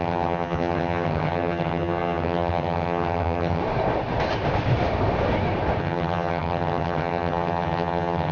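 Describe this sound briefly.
Express passenger train running at speed, heard from an open coach doorway: a loud, steady rumble and rush of wheels on the rails.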